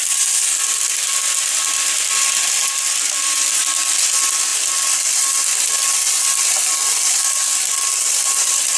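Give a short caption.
Model E233-series electric commuter trains running on sectional track: a dense, rapid clicking rattle of wheels and running gear with a faint steady motor whine.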